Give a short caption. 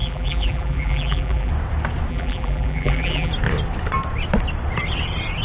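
A flock of guinea fowl calling on and off with short rising-and-falling chirps, several in quick succession at a time. A few brief knocks or flutters break in now and then.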